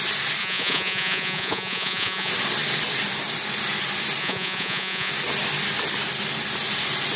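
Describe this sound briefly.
Ridge gourd, potato and ground masala paste sizzling steadily in oil in a steel kadai, stirred now and then with a spatula.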